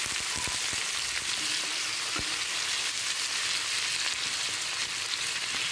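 Chopped onion, tomato, ginger, garlic and cashews sizzling steadily in hot mustard oil in a kadai over medium flame. A wooden spatula stirs them, with a few light knocks against the pan.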